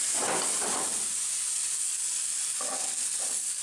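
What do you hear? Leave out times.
Bananas flambéing in a pan of orange juice and cola: the liquid sizzles with a steady hiss and scattered pops and crackles.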